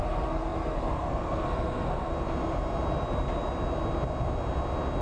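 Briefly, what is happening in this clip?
Washington Metro Orange Line railcar running at speed, heard from inside the car: a steady low rumble of wheels on rail.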